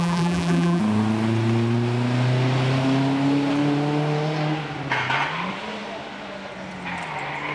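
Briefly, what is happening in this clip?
Rally car engine working hard, its pitch climbing under acceleration and dropping sharply as the driver lifts and brakes several times.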